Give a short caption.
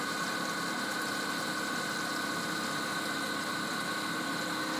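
CNC milling machine's end mill cutting a metal plate under flood coolant: a steady whine with several held tones over a hiss of coolant spray.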